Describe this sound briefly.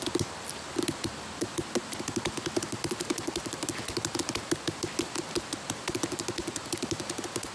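A whole fresh wax gourd (winter melon) struck with the hand like a hand drum: fast rhythmic patterns of sharp taps, each with a short low ring, broken by brief pauses a few times.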